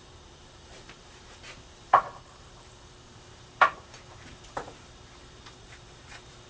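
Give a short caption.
Knocks and clicks from handling a can of PVC cement and a pipe end cap on a workbench.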